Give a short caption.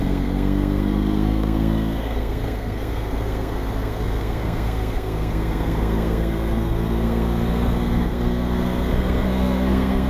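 BMW R 1250 GS Adventure's boxer twin engine running under way, its note climbing several times as the bike accelerates, over a heavy rumble of wind on the bike-mounted camera's microphone.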